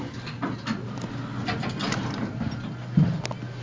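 Inside a Westinghouse traction elevator car: a steady low hum with a run of irregular mechanical clicks and rattles, and one louder thump about three seconds in.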